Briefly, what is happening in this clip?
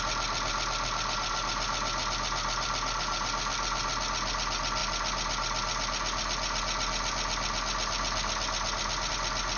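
Audi 100 C4's 2.3-litre AAR inline-five petrol engine idling steadily.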